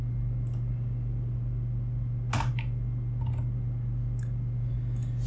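A few scattered computer keyboard keystrokes, the sharpest about two and a half seconds in and a quick cluster near the end, over a steady low hum.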